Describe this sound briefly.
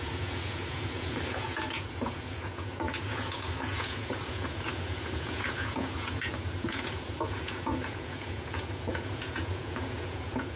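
Green mussel shells clicking and scraping against a stainless steel wok as they are stirred, over a steady sizzle and a low hum.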